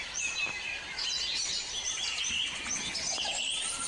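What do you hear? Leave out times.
A chorus of many small birds chirping and calling at once: overlapping short whistled notes, quick up-and-down sweeps and trills.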